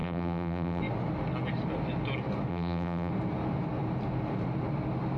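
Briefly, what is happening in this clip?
Steady, deep cabin noise of a Boeing 737-500 in its climb, heard from inside the cabin: the CFM56 turbofan engines and the airflow over the fuselage.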